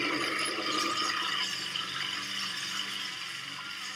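Film sound of a petrol lawnmower running hard, a dense, steady rattle with a low engine hum, easing off slightly toward the end.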